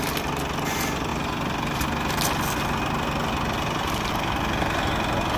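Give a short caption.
Renault D Wide truck tractor's diesel engine idling steadily.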